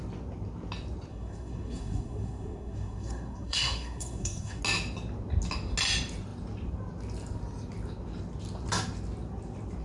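Cutlery clinking against plates and dishes during a meal: several separate sharp clinks, the loudest about three and a half seconds in with a short ring.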